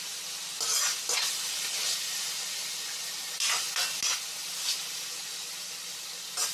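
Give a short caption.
Metal spatula scraping and clinking against a metal wok as sautéed onions, carrots and bell peppers are stirred and scooped out onto a plate, in clusters of sharp clicks.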